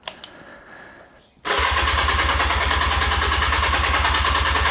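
Motorcycle's electric starter cranking the engine steadily on a new battery, starting suddenly about one and a half seconds in after a light click; the engine does not catch.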